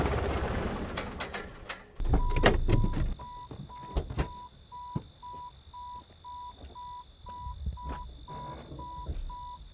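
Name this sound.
car chime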